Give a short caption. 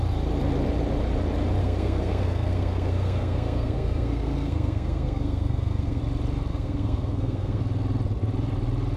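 Motorcycle engine running steadily at low speed on a rough dirt track, heard through a helmet-mounted camera.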